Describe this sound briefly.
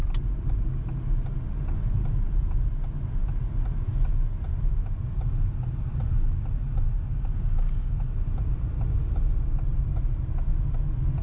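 Steady low rumble of a car driving.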